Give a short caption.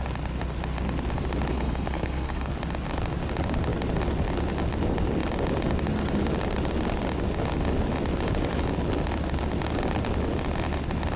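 Wind rushing over the microphone of a moving motorcycle, with the running engines of the motorcycles riding in the group underneath.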